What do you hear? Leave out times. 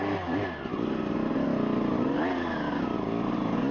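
Enduro dirt bike engine revving up and down over and over as the throttle is worked, ridden hard over rough, leaf-covered forest trail.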